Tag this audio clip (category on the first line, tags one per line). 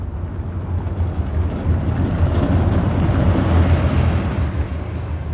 Sound effects > Vehicles
vehicle
transportation
bus